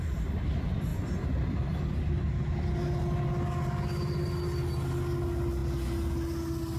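Freight train rolling by close at speed: loaded hopper cars' wheels rumbling and clacking over the rails, then a Union Pacific diesel locomotive coupled in behind the cars passes with its engine running. A steady high whine joins the rumble from about one and a half seconds in.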